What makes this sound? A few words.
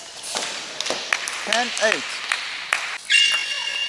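table tennis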